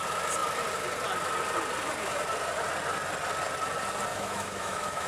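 Land Rover off-roader's engine running as it crawls slowly over rough grass, with a steady high whine throughout.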